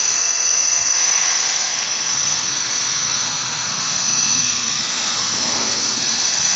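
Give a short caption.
High-pitched whine of a small radio-controlled model aircraft's electric motor as it flies around.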